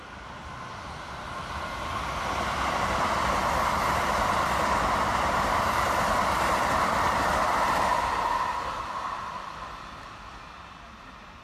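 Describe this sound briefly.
Keikyu 1000-series electric train passing close by.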